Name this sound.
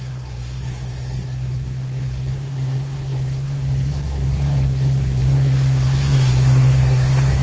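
car engine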